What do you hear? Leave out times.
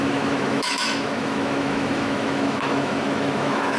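Metal measuring ladle and small stainless-steel saucepan clinking and knocking as seasonings are measured into the pan, with the pan set down on a gas burner grate. There is a steady low hum underneath and a few short rustling stretches.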